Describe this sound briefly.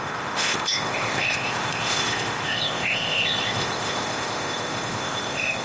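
Woodland ambience: small birds chirping in short bursts several times over a steady background hiss.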